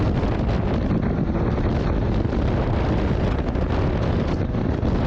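Steady rush of wind buffeting the microphone over the engine and water noise of a 2021 Kawasaki STX-160 jet ski under way.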